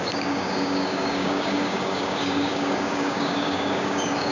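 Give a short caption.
Outdoor ambience by a lake: birds chirping now and then over a steady low hum and a faint even hiss.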